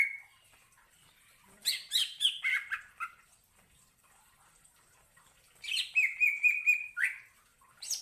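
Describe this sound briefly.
Green leafbird (cucak ijo) singing.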